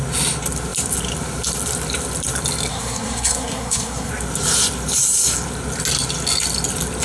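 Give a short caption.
Close-miked wet chewing and mouth clicks of a person eating pizza.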